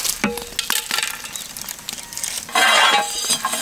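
Whole spices tipped from a wooden board into a large dry metal pot, landing as a few sharp clicks in the first second. About three seconds in, a metal ladle scrapes and stirs them around the bottom of the pot.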